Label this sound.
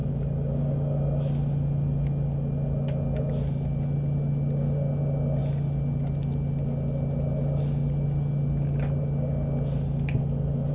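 ventilator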